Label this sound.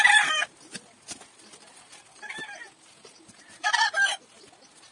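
chicken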